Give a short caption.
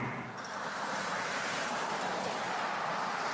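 Steady tyre and road noise inside the cabin of a 2012 Fiat 500 converted to all-electric drive, with a faint steady whine and no engine sound.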